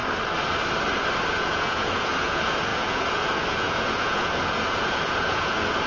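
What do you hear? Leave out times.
Television static.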